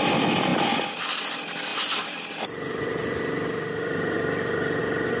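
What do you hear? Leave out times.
A motor running with a steady hum.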